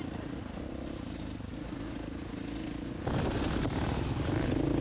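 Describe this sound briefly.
Dirt bike engine heard from the rider's helmet camera.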